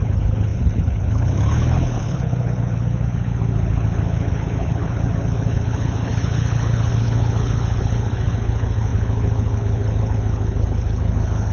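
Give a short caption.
Hyster forklift's engine running steadily while the truck travels.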